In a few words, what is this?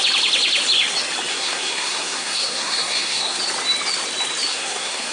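bird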